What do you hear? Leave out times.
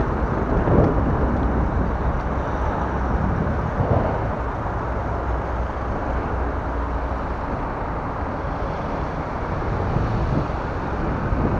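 Wind rumbling on the camera microphone, mixed with road and city traffic noise, while riding a recumbent bicycle alongside cars; a steady, unpitched rush that swells a little now and then.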